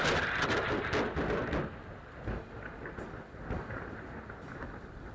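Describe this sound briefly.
Thunder.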